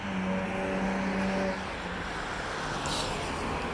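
Road traffic: cars driving past over the crossing. A steady low hum sets in just after the start and stops about two seconds in, and a brief hiss follows about three seconds in.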